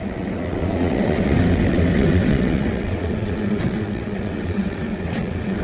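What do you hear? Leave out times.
GB Railfreight Class 69 diesel-electric locomotive hauling a train of engineering wagons past.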